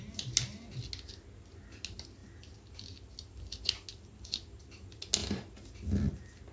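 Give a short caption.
A sheet of glossy origami paper being folded and creased by hand on a table: faint scattered crackles, snaps and taps.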